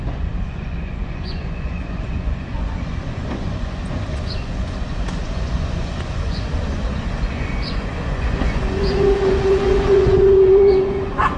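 First-generation diesel multiple unit pulling into the station and running past along the platform, its underfloor diesel engines and wheels making a steady low rumble that slowly builds as it nears. About nine seconds in, a loud steady tone sounds for about two seconds.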